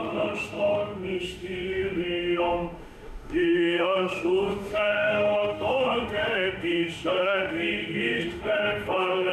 Heybeli Island, Istanbul - Vespers in the chappel of the theological school Chalki